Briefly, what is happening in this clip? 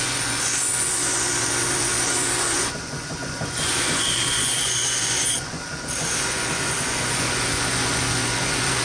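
Abrasive tool working a part.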